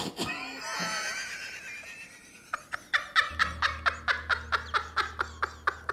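A man laughing hard. It starts breathy, then breaks into a fast run of ha-ha bursts, about five a second, that dies away near the end.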